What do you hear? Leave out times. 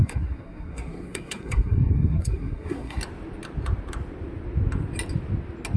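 Scattered light metallic clicks and taps of an open-end wrench on the injector fuel-line nuts of a Detroit Diesel 4-53 as the lines are refitted, over a low rumble that comes and goes.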